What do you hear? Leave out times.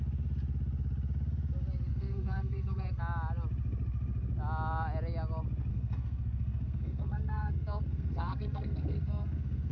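Motorcycle engine running steadily at low revs as the bike moves off and rides slowly along a road.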